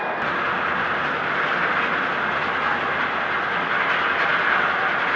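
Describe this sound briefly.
Outdoor waterfront ambience, a steady noisy hiss with indistinct background voices. It changes abruptly several times.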